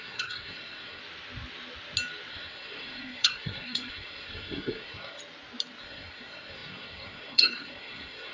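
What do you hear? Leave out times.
Scattered sharp clinks from white ceramic bowls, each ringing briefly, as crispy dalmoth snack mix is spooned into them with a plastic spoon.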